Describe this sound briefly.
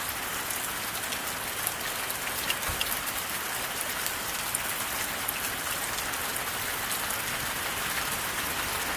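Steady rain falling on a road, with scattered louder drops.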